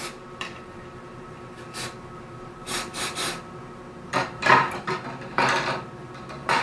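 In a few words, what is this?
spray can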